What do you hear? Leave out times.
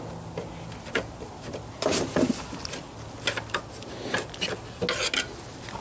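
Pry bar levering an alternator out of its mounting bracket: scattered light metal clicks, scrapes and knocks as it shifts.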